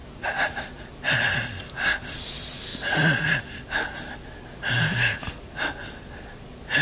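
Anime voice acting of a man gasping and grunting in pain, in about five short bursts that fall in pitch, with a sharp hissing breath near the middle.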